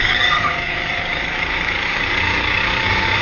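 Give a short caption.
Go-kart engine heard from on board while lapping, its pitch rising and falling as it revs up on the straights and drops off into the corners, with wind rushing over the microphone.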